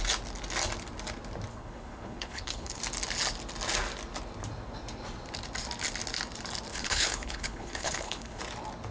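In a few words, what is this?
card pack wrapper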